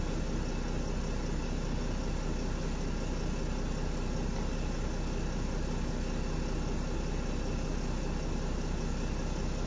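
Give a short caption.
Mercedes OM642 3.0-litre V6 turbodiesel in a Jeep Grand Cherokee idling steadily, heard from inside the cabin. The engine is fully warm after a forced diesel particulate filter regeneration.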